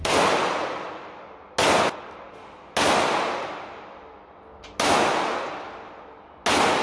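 Five gunshots fired one to two seconds apart. Each sharp report trails off in a long echoing decay, except the second, which stops short.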